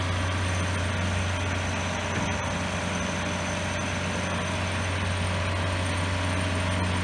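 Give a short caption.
Mighty Gladiator M12 swingblade circular sawmill sawing a deep 12-inch cut through a log, its engine running steadily under the blade noise.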